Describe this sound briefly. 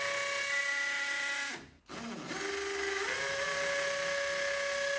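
Cordless drill with a 6 mm bit boring holes into a masonry wall for S6 wall plugs.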